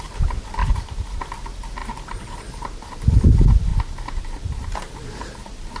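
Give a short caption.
Screwdriver working a small screw out of a plastic pump casing: faint scraping clicks and handling knocks.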